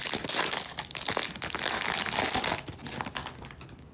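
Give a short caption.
Plastic trading-card pack wrapper crinkling as it is torn open and pulled off the cards by hand.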